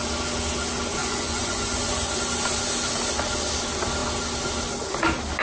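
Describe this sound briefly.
Electric pottery wheel running steadily with a faint motor hum while a trimming tool shaves clay from an upside-down bowl.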